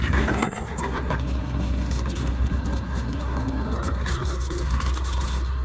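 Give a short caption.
Komatsu D20P crawler bulldozer's diesel engine running steadily.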